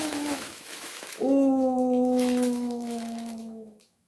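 A woman's drawn-out exclamation of delight, a long held 'ooh' that falls slightly in pitch, starting about one and a half seconds in and cut off suddenly at the end. A shorter vocal sound and a faint rustle come before it.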